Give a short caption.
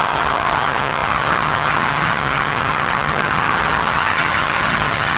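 Boeing 747-400 jetliner's four turbofan engines at takeoff thrust during the takeoff roll: a steady, even jet engine noise.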